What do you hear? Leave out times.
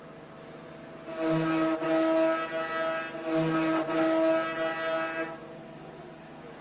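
Homemade Bassotta CNC router milling an aluminium plate with an end mill: a steady, pitched spindle whine.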